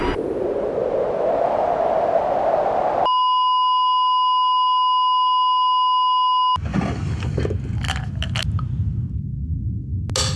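A jet aircraft's rushing noise rising in pitch, cut off abruptly by a steady pure beep of about 1 kHz, a broadcast test tone that holds for about three and a half seconds and stops suddenly. After it come irregular clicks and rustling of a small plastic bottle being handled.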